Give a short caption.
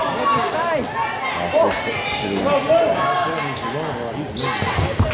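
Basketball dribbled on a hardwood gym floor amid steady crowd chatter, echoing in a large gym.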